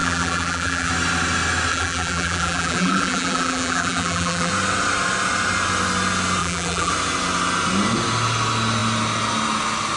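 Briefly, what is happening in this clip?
BMW M2 G87's twin-turbo inline-six, breathing through an Akrapovic slip-on exhaust, running on a chassis dyno.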